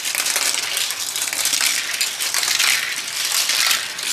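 Several die-cast Hot Wheels cars rattling down a plastic wall-mounted track and through its spiral, a dense, continuous clatter of small clicks and knocks.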